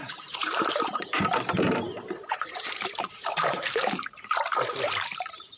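Water splashing and trickling around a giant snakehead (toman) held at the river's surface beside a boat, with irregular splashes as the fish is dipped and moved in the water.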